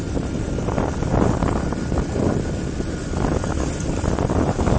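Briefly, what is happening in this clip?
Wind buffeting the microphone over the steady running of a motorcycle and its tyres on the road, in irregular gusts.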